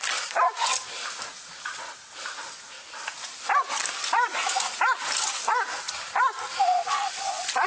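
Police K9 dog barking in a run of about seven short barks from a little under halfway in, worked up after the apprehension. A sharp click at the very start.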